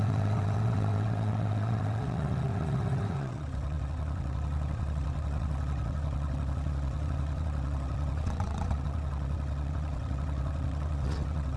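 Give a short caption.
LTMG LTE20 mini excavator's Kubota diesel engine running while the boom and thumb lift and place a log. Its note steps up and down several times with the hydraulic load.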